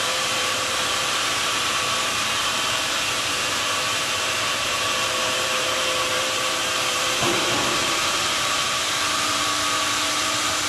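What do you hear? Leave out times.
Sawmill line running with its pneumatic sawdust conveyor blower: a steady rush of air over a hum of several machine tones.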